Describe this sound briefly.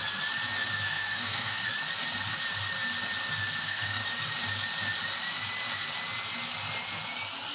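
Goat Story Arco 2-in-1 grinder's electric motor grinding a 20 g dose of coffee beans fine for espresso: a steady, fairly loud whine that drops in pitch as the beans go in and load the burrs.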